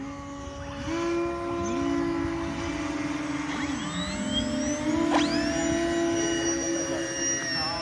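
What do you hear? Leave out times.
Several electric glider motors and propellers spin up one after another, each a rising whine that settles into a steady drone, building into an overlapping chord.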